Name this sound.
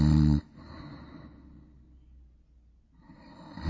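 dog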